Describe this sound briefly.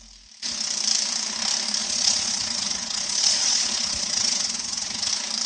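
Bicycle drivetrain spinning on a workstand: a freshly lubricated chain running over Shimano Dura-Ace chainrings, rear sprockets and derailleur pulleys, a steady fast ticking whirr.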